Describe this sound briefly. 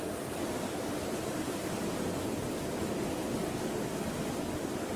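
Steady rushing noise aboard a moving motor boat: churning water and wind, with a low engine drone underneath.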